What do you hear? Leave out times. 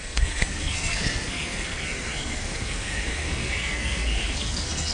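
Spring woodland birdsong: several birds singing short chirping and trilling phrases at once, over a steady low rumble.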